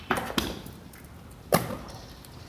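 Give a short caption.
Hard jai alai pelota in a rally, striking the fronton wall and court floor and meeting the wicker cestas: four sharp cracks with a short echo.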